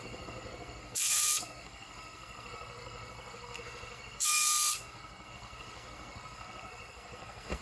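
Gravity-feed paint spray gun test-sprayed in two short hissing bursts about three seconds apart, each about half a second long with a whistling tone in it. A couple of light knocks near the end.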